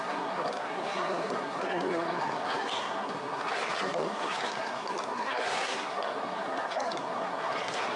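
Swimming-pool water lapping and trickling steadily, with a couple of brief louder splashy sounds about four and six seconds in.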